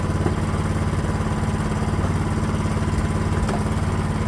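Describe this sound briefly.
Mini excavator engine idling steadily.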